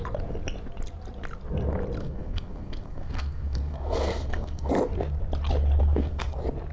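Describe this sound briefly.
Close-miked wet chewing, biting and lip-smacking of someone eating soft, gelatinous cheese-baked pork skin in sauce.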